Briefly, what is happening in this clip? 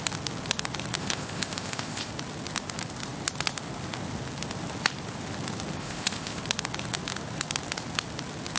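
Fire crackling.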